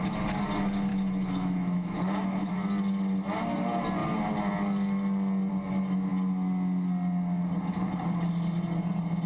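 Honda Civic Si race car's four-cylinder engine running hard at racing speed, heard from inside the stripped cabin. There are brief dips in the engine note about two seconds in and again about three and a half seconds in.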